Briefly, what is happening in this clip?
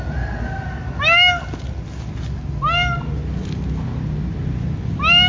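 Cat meowing.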